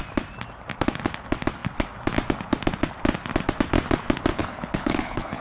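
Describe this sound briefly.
Consumer fireworks going off: a dense, rapid string of bangs and crackling reports from shells and cake shots, with several whistles gliding down in pitch.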